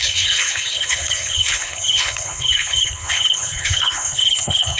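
Outdoor insect chorus shrilling steadily at a high pitch, with a short double chirp repeating a little over twice a second.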